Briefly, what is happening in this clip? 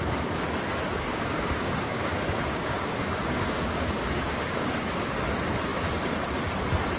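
Mountain river water rushing steadily: a dense, even noise with no breaks.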